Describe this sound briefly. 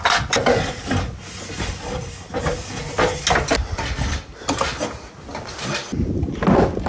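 Irregular knocks and clatter from hands-on building work: steps on an aluminium ladder and hollow clay bricks being handled.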